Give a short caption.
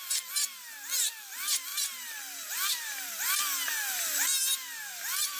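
Electric hand planer shaving a wooden axe handle.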